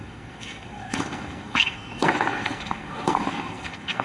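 Tennis rally: a ball hit back and forth with racquets, sharp hits about a second apart, with a fainter knock between the first two.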